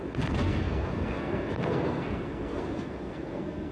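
A thrown aikido partner's body landing on tatami mats in a breakfall: a sharp slap and heavy thud about a third of a second in, then a second sharp slap about a second and a half later.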